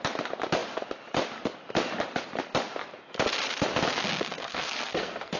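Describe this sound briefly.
Fireworks: several long whistles, each sliding slowly down in pitch after a sharp start.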